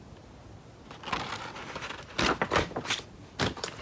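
Paper rustling as the pages of a hardcover picture book are turned, with several sharp taps and knocks from the book being handled, starting about a second in.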